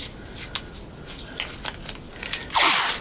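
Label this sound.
tape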